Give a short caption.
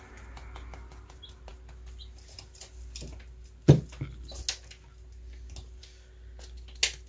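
A wooden-mounted rubber stamp being set down, pressed and lifted on book pages over a cutting mat: scattered light knocks and taps.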